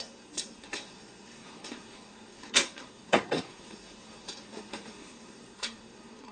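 Irregular sharp clicks and taps, a few a second at most, the loudest a group of three about two and a half seconds in, over a faint steady hum.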